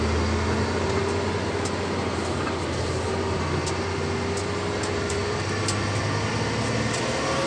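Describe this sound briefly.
Ford dump truck's diesel engine heard from inside the cab while driving: a steady low rumble with occasional sharp clicks.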